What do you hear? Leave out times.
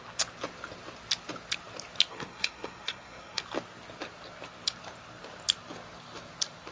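Close-miked chewing of grilled isaw (chicken intestine).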